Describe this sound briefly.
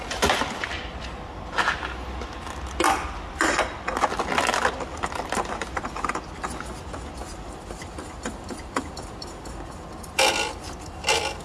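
Intermittent clinks, knocks and scrapes of hand tools and metal car parts being handled.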